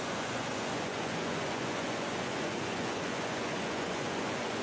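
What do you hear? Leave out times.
Rushing water of a rocky mountain river running over rapids.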